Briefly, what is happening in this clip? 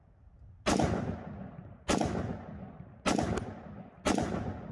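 Six shots from a Ruger SFAR semi-automatic .308 rifle with a muzzle brake, firing 7.62 NATO M80 ball.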